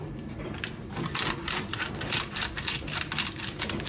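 A kitchen knife cutting through a freshly baked cookie bar on baking parchment: a run of irregular crisp crackles and small taps, busier from about half a second in.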